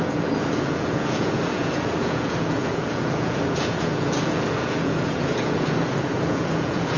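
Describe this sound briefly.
Cottonseed oil expeller presses running: steady, loud machine noise with a constant low hum and scattered faint clicks.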